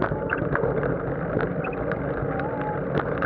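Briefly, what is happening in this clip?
Steady wind noise on the microphone and road rumble from riding alongside slow traffic, with many small clicks and rattles.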